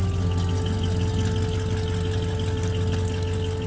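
Classic Plymouth hardtop's engine running at low revs through its exhaust as the car pulls away, growing slightly fainter near the end.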